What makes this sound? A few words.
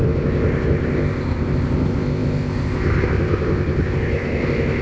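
motorcycle engine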